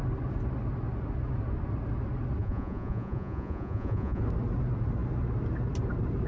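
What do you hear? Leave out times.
Steady low road and engine rumble inside the cabin of a 2021 Hyundai Elantra with a 2.0-litre four-cylinder, driving at speed.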